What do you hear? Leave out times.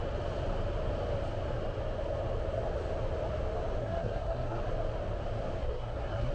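BART Legacy Fleet train car heard from inside the cabin while running.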